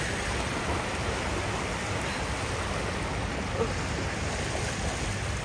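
Beach surf washing in, a steady even noise.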